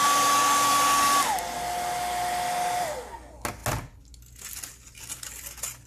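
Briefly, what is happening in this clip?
Hand-held hair dryer running with a steady rush of air and a steady whine.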